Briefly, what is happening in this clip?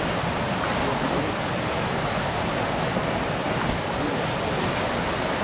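Steady rush of whitewater pouring through a river rapid.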